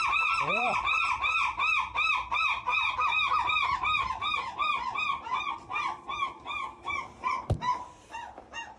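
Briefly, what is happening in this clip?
A gull calling.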